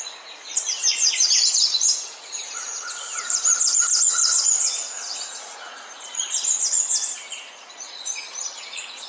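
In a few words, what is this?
animal chirping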